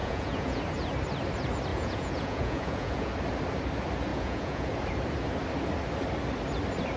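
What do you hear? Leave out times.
Shallow rocky stream rushing steadily over boulders and small cascades. Faint high bird chirps come in brief quick runs several times over the water noise.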